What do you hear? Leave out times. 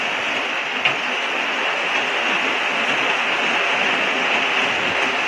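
Steady low hiss of recording noise and room tone.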